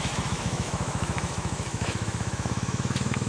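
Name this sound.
vehicle engine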